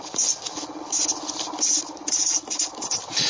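Felt-tip marker squeaking and scratching on paper while writing, in a series of short separate strokes with one longer stroke near the end.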